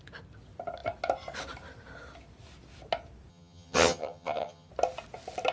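A girl crying quietly: sniffles and shaky, sobbing breaths, some with a short whimper, and a sharper sniff or gasp about three and a half seconds in.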